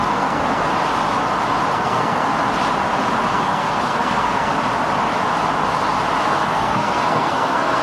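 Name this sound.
car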